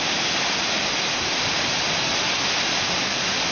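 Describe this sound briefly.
Havasu Falls, a single tall stream plunging into a pool: a steady, unbroken rush of falling water.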